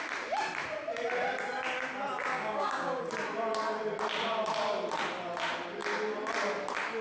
Cologne - Goooooooaaaaaaal at the FIFA World Cup 2010
Watching the World Cup game England vs. Germany when Lukas POdolski strikes 2:0